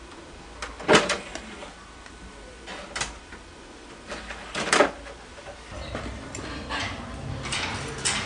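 Sharp clicks and clunks of a stereo system's disc tray being worked by hand, three separate strokes, then a low hum comes in, followed near the end by the rattling clicks of a metal slide bolt on an iron window grille.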